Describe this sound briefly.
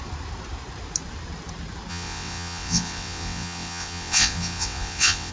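Lock picking in a Nemef NF2 cylinder lock.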